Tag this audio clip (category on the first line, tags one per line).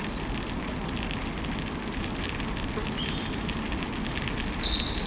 Soundscapes > Nature
alice-holt-forest
nature
phenological-recording
raspberry-pi
sound-installation
weather-data